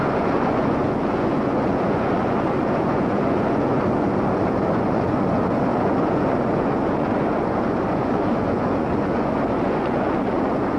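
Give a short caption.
Steady, unbroken rushing roar of a fast-moving wildfire and its wind on the microphone, the noise firefighters call the freight train.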